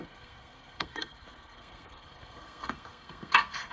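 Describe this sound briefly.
Irregular knocks, taps and clicks of hands working around the truck's front end, a metal transmission cooler line being handled and bumping against parts.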